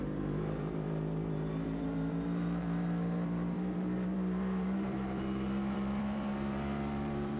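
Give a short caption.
NASCAR Cup car's V8 heard from on board at racing speed, its pitch climbing steadily under throttle.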